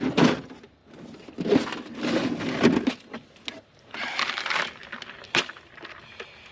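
Knocking and clattering as a plastic tackle box is pulled up from the floor of a small boat and handled on the lap, in several short bursts with a sharp snap about two-thirds of the way through.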